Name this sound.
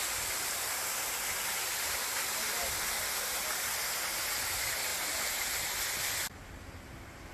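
fountain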